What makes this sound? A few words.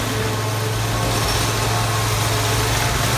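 snow cat engine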